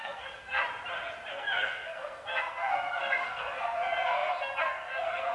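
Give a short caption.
A pack of young beagles baying in full cry while running a rabbit, many hound voices overlapping without a break.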